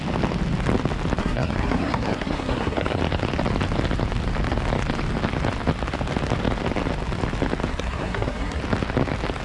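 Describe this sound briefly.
Heavy rain falling steadily.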